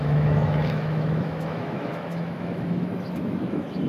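Road traffic: a motor vehicle passing with a steady low engine hum and tyre noise, loudest in the first second.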